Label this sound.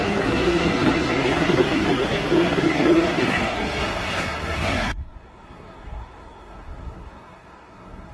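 freight train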